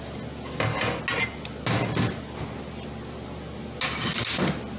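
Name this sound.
metal parts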